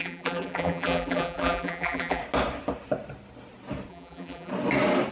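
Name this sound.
spoon in jar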